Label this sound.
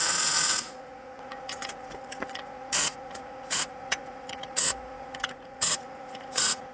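welder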